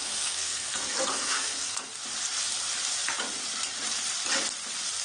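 Sliced onions sizzling as they fry in a little oil in a pan, stirred and turned with a spatula that scrapes against the pan and knocks it with a few sharp clicks.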